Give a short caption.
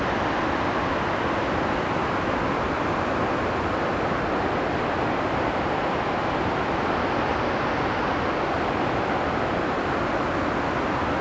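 Overflow water pouring down a dam's concrete spillway chutes and crashing into the basin below: a loud, steady rush of white water.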